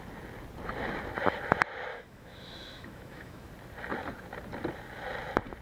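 Handling noise on a plastic fishing kayak: rustling, with a few sharp knocks, three close together about one and a half seconds in and one more near the end.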